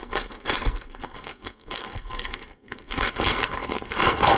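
Trading-card pack wrapper crinkling and tearing as it is opened and handled, in irregular faint rustles, loudest about three and four and a half seconds in.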